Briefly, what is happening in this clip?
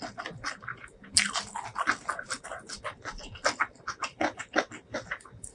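Close-miked ASMR eating sounds: a person chewing rice and a curried boiled egg, with many short, wet mouth clicks and smacks.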